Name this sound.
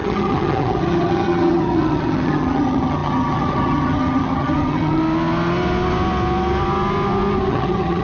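race car engine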